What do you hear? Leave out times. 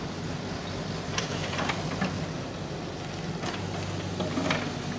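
JG100S wheeled mini excavator's diesel engine running steadily under working load, with scattered knocks, scrapes and clatter from the bucket digging into dirt and brush debris.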